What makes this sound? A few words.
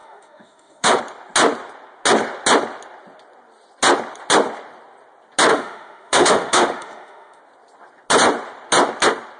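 pistol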